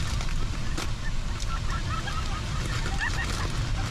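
Steady rushing water of a waterfall, with a sharp click about half a second in and a scatter of short high chirps in the middle.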